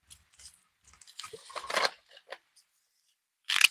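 Pruning shears working in the soil to cut the last roots of a sancang bonsai, first scraping and crackling for about a second and a half, then one sharp, loud snip near the end as a root is cut through.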